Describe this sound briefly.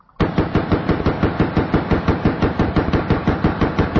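Fully automatic Glock 17 pistol firing incendiary rounds.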